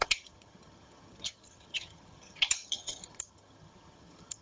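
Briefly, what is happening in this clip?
Scissors pushed and twisted through a thin piece of cut plastic bottle to pierce holes, with irregular crinkles, snips and clicks of the plastic.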